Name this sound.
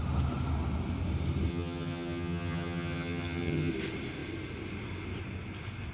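engine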